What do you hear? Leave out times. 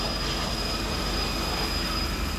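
A car fire being fought: a loud, steady rushing noise over a low rumble.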